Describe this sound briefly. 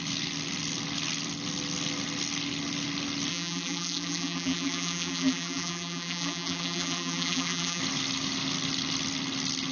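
1931 Baldwin Gleaner pull-type combine at work.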